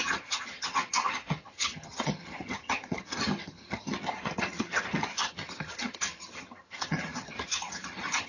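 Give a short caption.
Close-miked chewing of cooked ostrich kidney.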